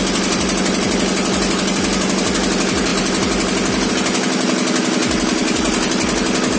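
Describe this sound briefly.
Freshly overhauled Kirloskar two-cylinder water-cooled diesel engine running with a loud, fast, hard knocking beat. It swells louder briefly a few times.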